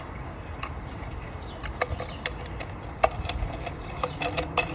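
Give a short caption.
Small, irregular clicks and ticks of a screwdriver turning screws out of a Dyson V8's plastic cyclone housing as it is handled. Birds chirp in the background.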